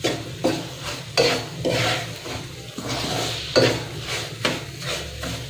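A spatula scraping and stirring semolina in a nonstick pan in irregular strokes about once or twice a second, with ghee sizzling under it. The semolina is being roasted in ghee over very low heat.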